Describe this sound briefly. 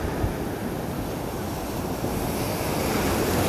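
Ocean surf breaking on a beach.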